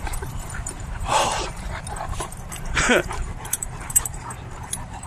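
Two young giant-breed dogs, a mastiff and a Great Dane, play-fighting: a short rough growl-like burst about one and a half seconds in, then a loud short yelp falling in pitch about three seconds in.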